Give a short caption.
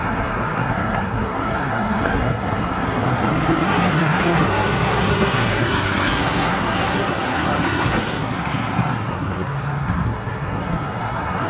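Steady road traffic noise.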